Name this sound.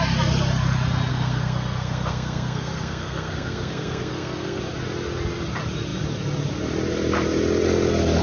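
motor vehicle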